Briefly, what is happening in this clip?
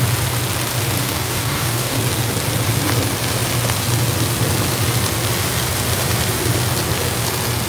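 Chicken pieces and vegetables sizzling steadily on a hot Blackstone flat-top griddle.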